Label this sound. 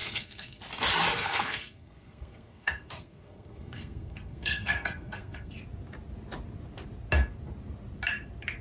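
foil wrapper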